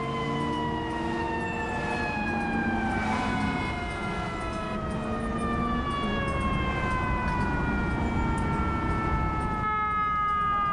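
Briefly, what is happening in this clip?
Fire engine's mechanical siren winding down: a long, slowly falling wail of several overlapping tones, over a steady low traffic rumble.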